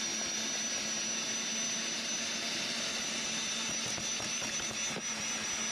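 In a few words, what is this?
electric tiller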